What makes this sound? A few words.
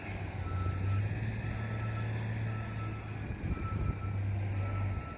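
wheel loader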